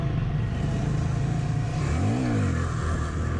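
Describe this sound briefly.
Honda Grom's small single-cylinder engine running steadily under way.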